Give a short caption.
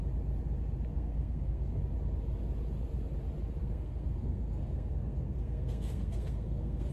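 Ferry's engine running with a steady low rumble while under way.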